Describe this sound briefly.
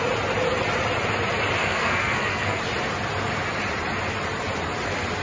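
Sapporo Municipal Subway 5000-series train, set 502, running past the platform on its rubber tyres.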